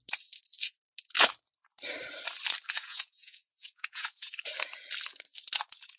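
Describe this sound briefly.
A Digimon card game booster pack's crinkly foil wrapper being torn open and crumpled by hand: irregular crackling and tearing in short spurts, with brief pauses between.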